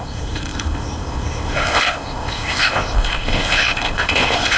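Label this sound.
trowel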